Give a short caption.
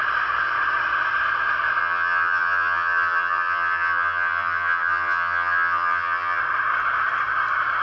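N-scale model freight train running along the track behind two model steam locomotives: a steady whirring hiss from the small motors and the wheels on the rails, growing slightly louder as the train passes.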